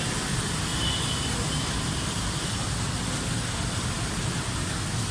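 Steady outdoor background noise: a low rumble with hiss above it, unbroken throughout, like road traffic or wind on the microphone.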